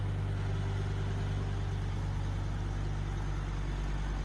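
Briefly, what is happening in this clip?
Dodge Viper 8.4-litre V10 started on the button.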